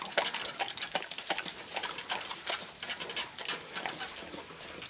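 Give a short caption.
Streams of milk squirted by hand from a cow's teat into a livestock guardian dog's open mouth, with the dog's wet gulping and smacking: many quick, irregular splashy clicks.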